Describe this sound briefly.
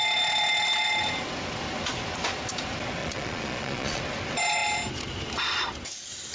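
Boeing 737 cockpit fire warning bell sounding during the fire-detection and cargo-fire test.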